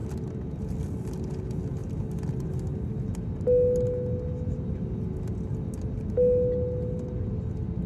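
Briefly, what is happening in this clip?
Airbus A320neo cabin noise while taxiing.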